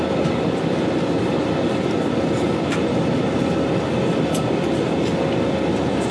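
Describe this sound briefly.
Cabin noise of an Airbus A320-family airliner climbing out after takeoff: the jet engines and the airflow past the fuselage make a steady, even rush with a few steady hums in it.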